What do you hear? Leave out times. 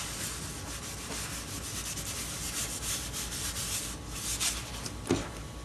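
A folded tissue rubbing over graphite on drawing paper to blend the shading: faint, soft brushing strokes.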